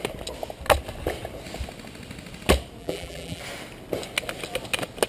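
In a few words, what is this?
airsoft gun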